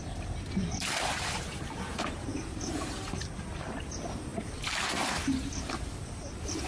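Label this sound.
water splash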